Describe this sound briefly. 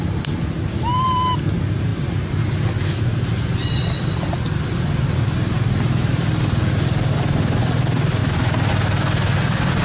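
Steady, high-pitched insect drone in two pitches throughout.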